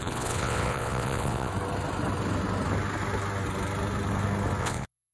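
Walk-behind gasoline lawn mower engine running steadily while the self-propel drive moves the mower forward. It gets a little louder about half a second in and cuts off suddenly near the end.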